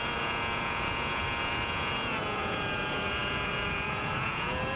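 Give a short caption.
Motor and propeller of an FPV RC plane, heard from its onboard camera.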